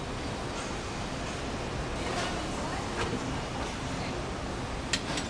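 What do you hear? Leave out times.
Steady din of engine assembly-line machinery.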